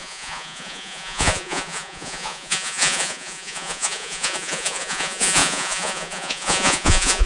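Masa dough being mixed by hand with lard in a bowl: irregular squishing, slapping and knocking.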